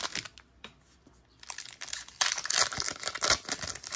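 Plastic foil wrapper of a Donruss basketball card pack being torn open and crinkled by hand. A short burst of crackling comes at the start, then a brief pause, then a longer stretch of crinkling.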